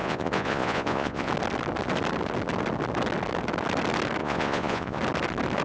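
Wind rushing over the camera microphone from a moving car, mixed with road and engine noise, as a steady loud noise.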